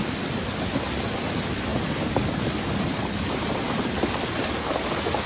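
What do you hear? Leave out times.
A vehicle driving through muddy floodwater on a road, its wheels churning and splashing the water in a steady wash, mixed with wind on the microphone.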